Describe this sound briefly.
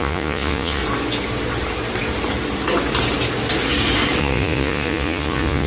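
Batter-coated potato vadas deep-frying in hot oil in a kadai: a steady bubbling sizzle with scattered crackles.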